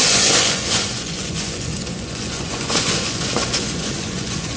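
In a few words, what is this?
plastic bag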